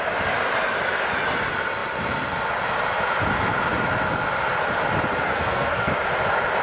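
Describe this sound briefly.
ED4M electric multiple unit running away at speed.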